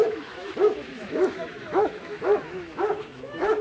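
A hound-type dog barking in a steady series of short yelping barks, a little under two a second.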